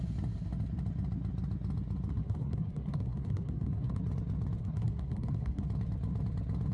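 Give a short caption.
Motorcycle engine running steadily at one constant speed, without revving.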